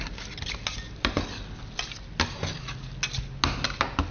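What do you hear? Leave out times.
Two metal spatulas chopping and scraping on a metal rolled-ice-cream cold plate, a fast, irregular run of clacks and scrapes as chocolate chunks are mashed into the freezing cream base.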